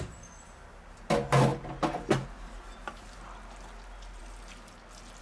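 Cookware knocking on a glass-ceramic hob: a stainless steel pot set down and a wooden spoon stirring spaghetti in a pan. One sharp knock comes first, then a quick cluster of four or five knocks about a second in, and then only quieter stirring.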